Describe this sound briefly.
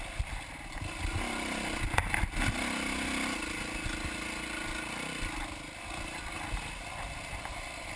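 Dirt bike engine revving and backing off again and again as it is ridden hard over rough ground, heard from on board the bike, with frequent short low thumps.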